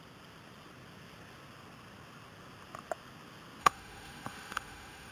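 Steady rush of whitewater rapids, with a few faint clicks and one sharp click about four seconds in; the sound cuts off suddenly just before the end.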